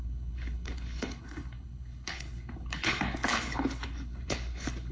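Clear plastic wrapper crinkling as it is handled, a string of sharp crackles at uneven intervals.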